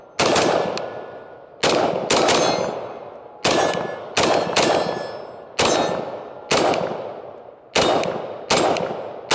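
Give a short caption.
Daniel Defense DD4 M4A1 RIII 5.56 rifle firing about thirteen shots at an uneven pace, singles and quick pairs, each shot echoing away. Steel targets ring on the hits.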